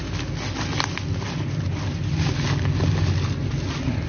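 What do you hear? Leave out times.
Bubble wrap and plastic packaging crinkling in short crackles as hands handle a wrapped parcel, over a steady low rumble.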